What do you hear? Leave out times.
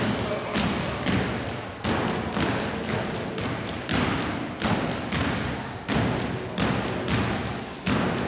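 Step team stomping and clapping in unison, a fast rhythm of sharp stomps on a wooden gym floor and hand claps, each echoing in the large hall.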